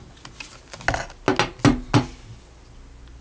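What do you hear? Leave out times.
Handling sounds of a Leica Q3 camera: a few scattered sharp clicks.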